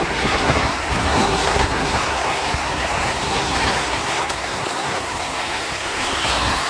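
Small sea waves breaking and washing up a sandy beach: a steady rush of surf.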